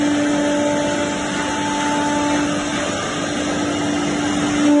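Four-head CNC wood router cutting a panel: a steady spindle whine over the noise of the cut, growing louder near the end.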